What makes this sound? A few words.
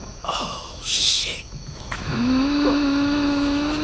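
hum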